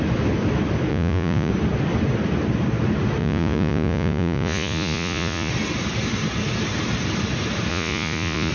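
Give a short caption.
Loud, steady ship engine-room machinery noise: a deep rumble with a hum.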